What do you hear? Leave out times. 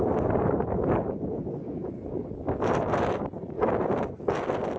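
Wind buffeting the microphone, a loud rumbling rush that swells and eases in gusts.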